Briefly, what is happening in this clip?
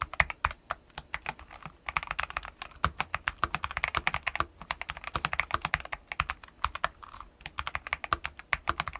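Mechanical keyboard, an Epomaker Eclair (MMD75) fitted with KBDiy Holy Tom V2 switches and Hammerhead Dark Cherry-profile PBT keycaps, being typed on.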